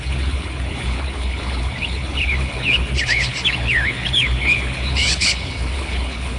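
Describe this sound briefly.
River rapids rushing over rocks: a steady water rush with a deep rumble underneath. Small birds chirp and twitter over it in short bursts throughout.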